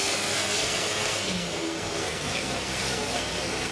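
A taxi's engine and tyre noise heard from on board while driving through town streets: a steady rumble and road hiss with no sudden events.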